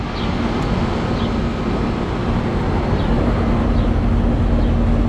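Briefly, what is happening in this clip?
Lennox Elite EL16XC1 central air-conditioner condensing unit running: the condenser fan's steady rush of air.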